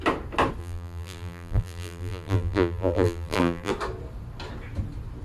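A string of short clacks and knocks from the Jeep Wrangler JK's hood latches being unhooked and the hood being released and raised.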